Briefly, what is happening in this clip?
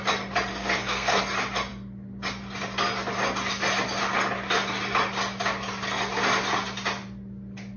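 Kitchen clatter.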